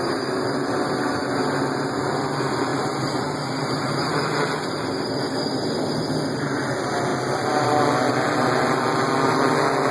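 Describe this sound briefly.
A hexacopter's electric motors and propellers buzz steadily in flight, their pitch wavering up and down.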